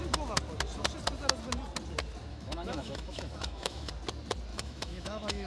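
Quick sharp slaps of hands on legs during a between-rounds leg massage, about six a second at first and more scattered after a couple of seconds, with voices talking over them.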